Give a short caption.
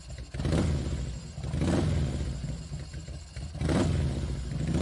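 Motorcycle engine running and revved in a series of throttle blips.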